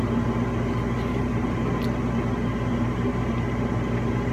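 Steady low electrical or mechanical hum with a faint hiss, the room's background noise, with one faint click about two seconds in.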